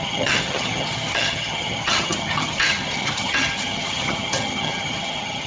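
A heavy butcher's cleaver chopping into a pig carcass: six sharp, evenly paced chops a little under a second apart, then a pause near the end with one lighter knock.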